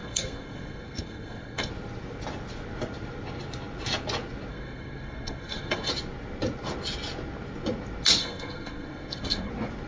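Small screwdriver clicking and scraping against a plastic tanning-bed lamp holder as it is pried open: a few faint ticks, with one sharper click about seven and a half seconds in.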